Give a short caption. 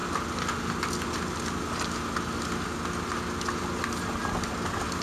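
Diesel truck engine idling steadily, with scattered light clicks over it.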